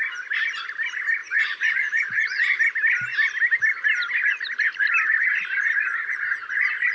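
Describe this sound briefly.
Many European bee-eaters calling together at a nesting colony.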